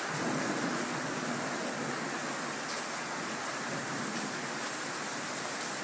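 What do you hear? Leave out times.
Steady rain falling on a wet street and pavement, an even hiss.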